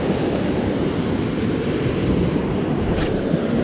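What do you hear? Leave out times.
Small surf breaking and washing up a sandy beach, a steady rushing wash, with wind buffeting the microphone.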